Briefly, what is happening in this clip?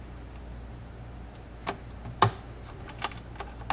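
Hand-wiring work with a screwdriver and wires.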